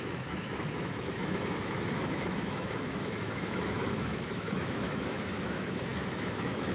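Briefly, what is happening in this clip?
Conjet Robot 327 hydrodemolition robot stripping concrete with a 1050-bar, 100 L/min ultra-high-pressure water jet: a steady, loud rushing noise of the jet and machinery running without a break.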